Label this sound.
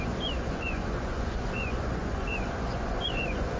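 bird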